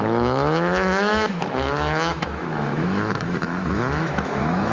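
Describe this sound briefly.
Rally car engine revving hard on an ice track. The pitch repeatedly climbs and drops as the driver works through the gears and lifts off the throttle.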